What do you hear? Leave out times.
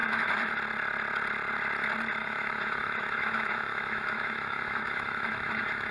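Maytag Model 72 twin-cylinder two-stroke washing-machine engine running steadily up close on a homemade motor bicycle under way.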